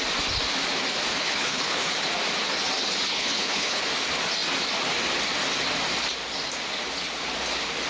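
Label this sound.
rain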